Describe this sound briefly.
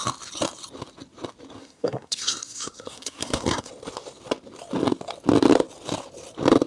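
Freezer frost being bitten and chewed right at a clip-on microphone: dense, irregular crunching, with a few short pauses between bites.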